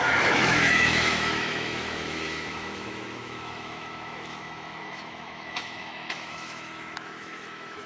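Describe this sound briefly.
A motor vehicle passes close by.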